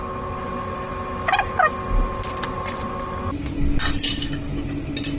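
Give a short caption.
A metal fork mashing boiled potato on a textured glass plate and scraping it off, giving scattered clinks and scrapes of metal on glass.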